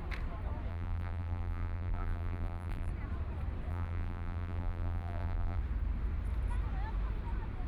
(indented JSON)
{
  "title": "the Bund, Shanghai - Tourist area",
  "date": "2013-12-02 11:27:00",
  "description": "Many tourists, The sound of the river boat, Binaural recordings, Zoom H6+ Soundman OKM II",
  "latitude": "31.24",
  "longitude": "121.49",
  "altitude": "15",
  "timezone": "Asia/Shanghai"
}